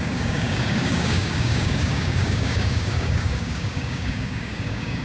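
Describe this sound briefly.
Double-stack intermodal freight cars rolling past at speed: a steady, loud rumble of steel wheels on rail that holds through the whole pass.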